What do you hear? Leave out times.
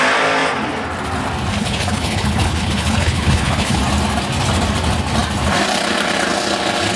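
Drag-racing engines at wide-open throttle on several runs down the strip, their pitch climbing and dropping as they shift through the gears.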